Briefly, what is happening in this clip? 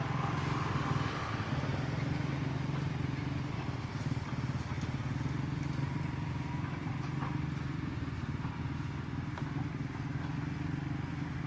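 A small engine running steadily.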